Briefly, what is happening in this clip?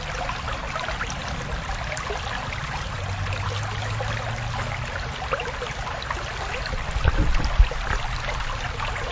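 A shallow stream rushing over rocks and a small cascade: a steady, faint rush of water.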